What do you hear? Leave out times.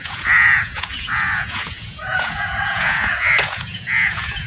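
Birds calling outdoors.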